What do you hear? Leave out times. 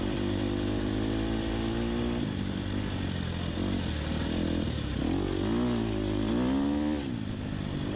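KTM four-stroke single-cylinder dirt bike engine under way, its pitch climbing and dropping again and again as the rider accelerates and eases off, over a steady rush of wind noise.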